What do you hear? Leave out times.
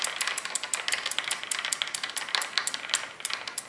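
The freewheel body on a pedelec's rear hub motor ratcheting as the wheel spins.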